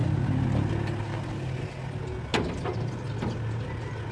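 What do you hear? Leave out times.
Street traffic.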